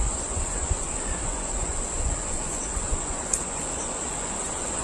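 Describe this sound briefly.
A steady high-pitched drone of insects, unbroken throughout.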